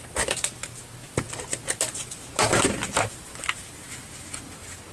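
Hands handling and pressing cardstock on a work surface: a scattering of light paper taps and rustles, loudest in a cluster about two and a half to three seconds in.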